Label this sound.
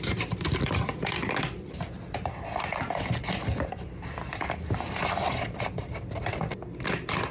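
flour bag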